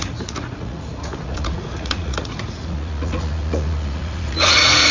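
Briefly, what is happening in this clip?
20-volt cordless drill boring into a particleboard panel in two runs.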